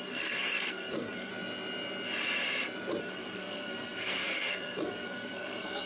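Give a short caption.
CNC lathe machining a TD04 turbo compressor housing: a steady spindle whine with fixed high tones.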